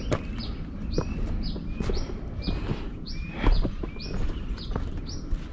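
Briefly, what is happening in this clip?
A bird calling over and over.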